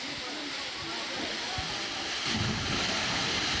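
Waterfall rushing, a steady wash of falling water that grows louder and heavier about two and a half seconds in.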